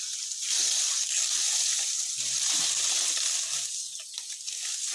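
Coconut palm fronds rustling and crackling as they are handled and laid over a wooden roof frame, a continuous crackly rustle.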